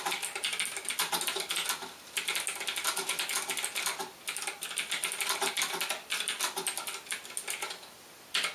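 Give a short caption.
Typing on a 60% mechanical keyboard with clicky Gateron Green switches and round typewriter-style keycaps.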